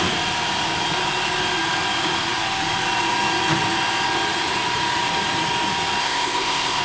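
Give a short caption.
iRobot Roomba Dirt Dog robot sweeper running: a steady whirring with a thin, high, even whine from its motors and counter-rotating brushes sweeping a bare wood floor.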